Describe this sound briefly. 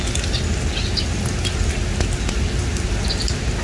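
Small birds chirping now and then in short calls over a steady low rumble, with a few faint clicks.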